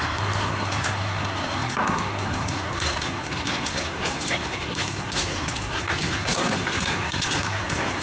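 Several dogs begging for treats: a few short dog yelps, one about two seconds in and a louder cluster about six seconds in, over claws clicking on a tiled floor and a steady low hum.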